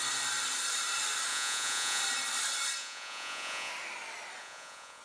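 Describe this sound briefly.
Circular saw with a wood-cutting blade ripping a sheet of high-density polyethylene.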